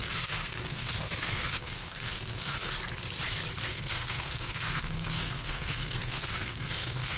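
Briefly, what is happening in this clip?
A hand in a thin disposable plastic glove massaging sliced raw beef in its marinade in a glass bowl.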